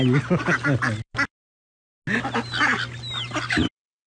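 Domestic ducks quacking in a backyard flock, mixed with a man's voice at first. The sound cuts out to dead silence twice: about a second in and again just before the end.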